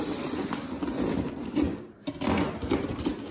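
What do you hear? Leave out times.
Cardboard box and plastic packaging being handled and opened: rustling and scraping, broken by several sharp knocks and taps.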